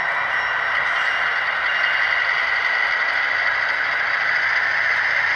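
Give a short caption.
HO-scale model RoadRailer train rolling past on the layout track: a steady rattle and clatter of the small wheels running over the rails.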